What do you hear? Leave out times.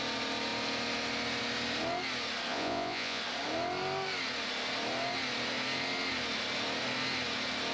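Lexus SC400's 1UZ-FE V8 engine running on a freshly fitted fuel pump.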